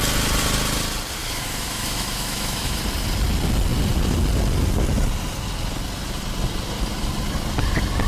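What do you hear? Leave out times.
A motor vehicle's engine running as it drives along.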